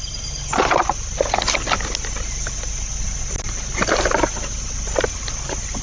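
Plastic lure packaging crinkling and tackle rattling in a tackle box as someone rummages for hooks. The handling noises come in short, scattered bursts, the loudest about a second in and again around four seconds.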